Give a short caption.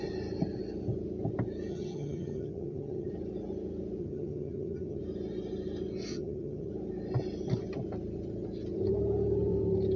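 A steady low hum inside a car cabin.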